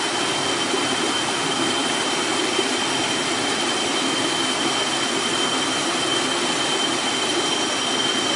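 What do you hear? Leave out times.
Steady rush of a flowing forest stream.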